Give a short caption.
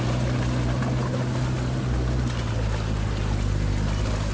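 An all-terrain vehicle's engine runs steadily as it drives, with a deep, even drone.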